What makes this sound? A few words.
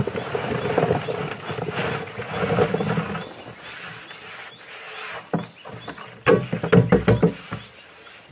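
ginger rhizomes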